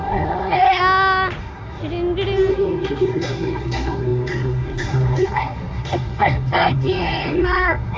Park St, Park Street area, Kolkata, West Bengal, Inde - Park Street Calcutta
Calcutta - Park Street
Instantané sonore de la rue.
West Bengal, India